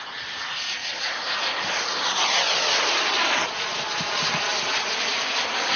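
Turbine engine of a radio-controlled model jet flying past, a rushing whine that swells to its loudest about two and a half to three and a half seconds in and then eases off.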